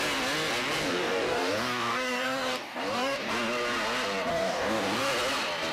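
Honda CR500af two-stroke motocross engine, revving hard and close, its pitch rising and falling again and again as the throttle is worked, with a brief drop about two and a half seconds in.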